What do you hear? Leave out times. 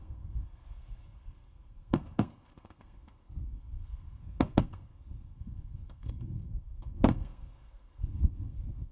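Aerial fireworks display.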